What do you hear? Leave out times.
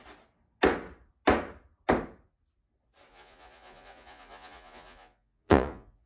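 Cake pans full of batter being slid and shaken around on a countertop with a scraping rasp.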